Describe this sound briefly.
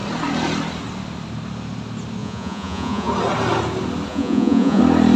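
Urban road traffic: several motor vehicles passing one after another.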